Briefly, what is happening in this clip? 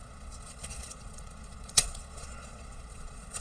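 Clear plastic bag crinkling as it is opened and a plastic model-kit sprue is taken out.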